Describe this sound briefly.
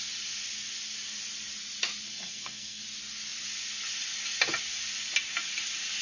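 Raw chicken breasts sizzling on the hot, nonstick ribbed plate of a Power XL electric indoor grill set to 350 degrees.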